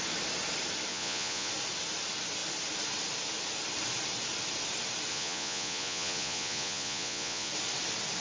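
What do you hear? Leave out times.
6000 W fiber laser cutter slicing through 25 mm aluminium plate: a steady hiss of high-pressure assist gas jetting from the cutting nozzle into the kerf.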